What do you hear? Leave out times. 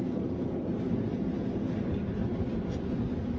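Class 421 '3-CIG' slam-door electric train running along the track, heard from on board at an open window: a steady rumble of wheels and running gear with occasional clickety-clack over rail joints.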